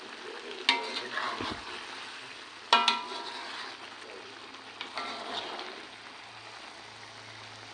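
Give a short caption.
A spatula scraping and stirring through squid frying in a pan of thick dark sauce, over a steady sizzle.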